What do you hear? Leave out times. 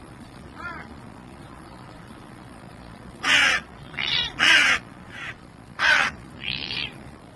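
Hooded crow cawing.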